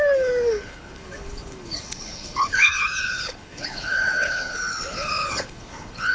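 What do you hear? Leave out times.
Team of harnessed Alaskan husky sled dogs howling, several long calls overlapping and sliding down in pitch one after another, the sound of dogs excited and eager to run.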